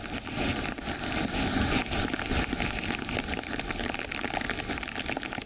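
Steady rushing noise of floodwater pouring out through a dam's opened gates, stopping abruptly near the end.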